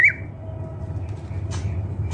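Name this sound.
leafbird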